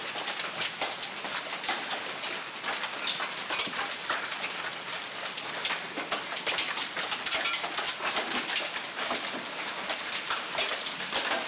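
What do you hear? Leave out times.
Golf-ball-sized hail falling with rain: a steady, loud downpour packed with countless sharp clicks and knocks of hailstones striking the ground and nearby surfaces.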